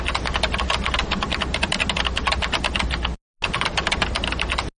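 Computer keyboard typing: a rapid run of key clicks, pausing briefly about three and a half seconds in, then resuming and stopping shortly before the end.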